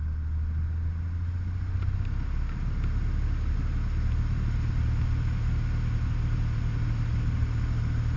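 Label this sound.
airplane engine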